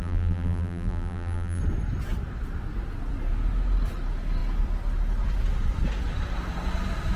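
Ambience of a city street: a steady low rumble of traffic and street noise.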